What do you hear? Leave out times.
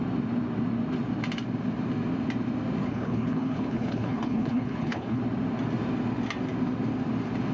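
Python pothole patching machine running steadily, its engine and hydraulics making a constant drone, with scattered cracks and crunches of asphalt and grit under the front-mounted patching head.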